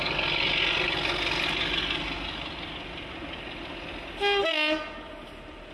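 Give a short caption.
BR Class 33 'Crompton' diesel locomotive D6566 approaching under power with a train.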